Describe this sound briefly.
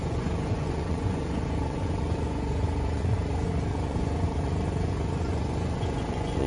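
An engine running at a steady speed, giving a loud, even low drone.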